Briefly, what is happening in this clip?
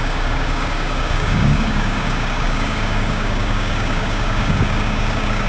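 A vehicle horn sounds two short, steady-pitched blasts close together, the first a little longer, over the steady running of an idling truck engine.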